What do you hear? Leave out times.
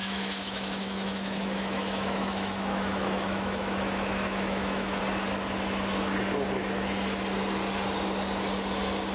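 Dustless sandblasting cabinet running as an alloy wheel rim is blasted inside it.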